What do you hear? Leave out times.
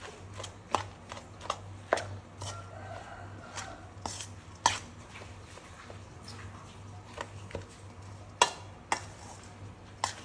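Metal spoon stirring a wet mix of raw small fish, mushrooms and herbs in a stainless steel bowl, knocking and scraping against the bowl in irregular sharp clinks.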